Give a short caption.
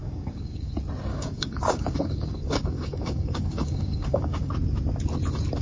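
Close-up eating sounds of golgappa (pani puri): crisp fried shells crunching and wet chewing in irregular, closely spaced crunches, played at double speed.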